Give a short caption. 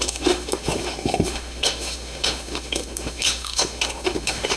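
Close-miked biting and chewing of crispy chicken wings, with frequent sharp crunches and clicks.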